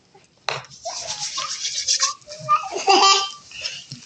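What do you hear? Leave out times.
Baby monkey fussing while being held and handled, giving a string of short, shrill squeals and cries.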